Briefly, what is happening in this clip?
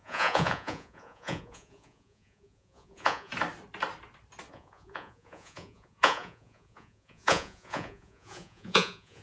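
Cabinet door and its hinges being handled while the door is hung and adjusted: irregular clicks and knocks as the door moves and the hinge parts are worked, a few of them louder.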